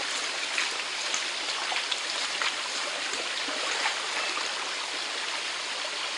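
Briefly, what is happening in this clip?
Mountain stream flowing over rocks: a steady rush of water, with faint small splashes and trickles scattered through.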